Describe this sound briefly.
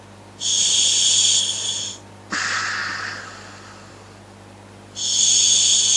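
Breathing through a scuba regulator fitted to a hooded gas mask.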